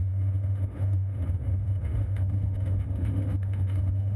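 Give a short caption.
Steady low rumble of a bicycle ride on a paved path, with tyre and frame vibration and wind buffeting carried through a seat-post-mounted GoPro Hero 2 in its housing.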